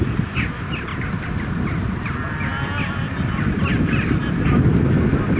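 Several short bird calls over a steady low rumble of wind and a gathered crowd.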